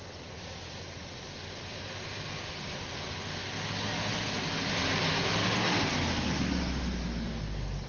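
Opel Manta's engine running as the car drives over snow toward and past the listener. It grows louder to a peak about five and a half seconds in, then its pitch drops as it goes by.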